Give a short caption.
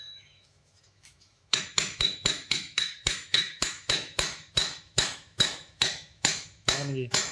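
Hammer tapping on a steel ball bearing held in the hand.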